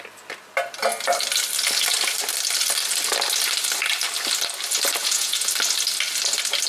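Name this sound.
frying food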